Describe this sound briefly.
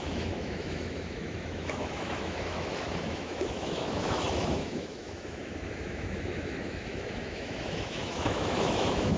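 Small waves breaking on a sandy beach and their foam washing up and draining back over the sand.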